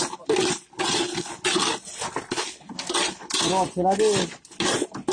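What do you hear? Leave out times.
Hand trowel scraping and knocking wet concrete out of a round metal mortar pan: repeated short metal-on-metal scrapes and clanks, mixed with the gritty slide of concrete.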